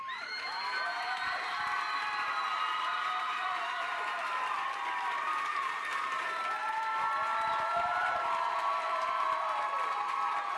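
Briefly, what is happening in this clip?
Audience cheering and applauding, with many voices holding high shouts and whoops over the clapping.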